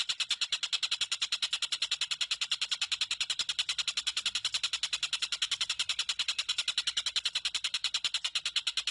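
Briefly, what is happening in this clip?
A tengkek buto bird giving a long, very rapid chattering call, notes packed tightly together in an unbroken run.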